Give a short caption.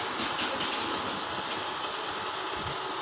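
Concrete boom pump truck running, a steady mechanical engine and hydraulic noise. A few short knocks cut through it.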